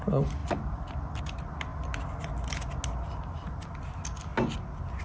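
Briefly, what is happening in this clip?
A handful of small, sharp clicks and taps.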